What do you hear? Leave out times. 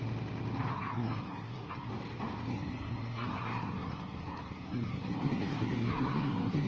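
Concrete mixer's engine running steadily.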